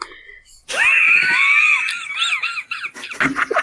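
A person's voice over an online voice call, garbled by a bad connection into a warbling, robotic sound, followed by laughter near the end.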